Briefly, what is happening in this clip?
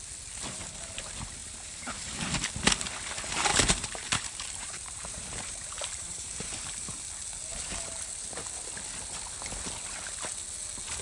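Komodo dragon shaking a goat kid in its jaws in wet mud.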